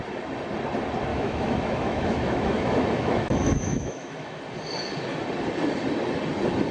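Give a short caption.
Passenger train running along the rails, heard from an open coach door: a steady rumble of wheels on track mixed with rushing air.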